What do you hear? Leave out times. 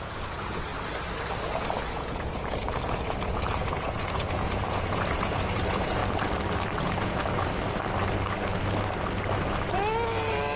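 Glass electric kettle heating water and coming to the boil: a bubbling hiss that grows steadily louder and thickens into dense crackling, over a low hum.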